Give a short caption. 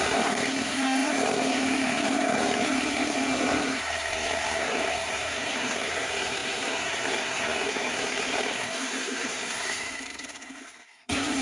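Handheld power saw cutting a circular hole through a plywood panel, freehand along a traced line.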